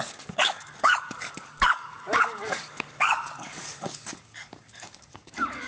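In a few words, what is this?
dog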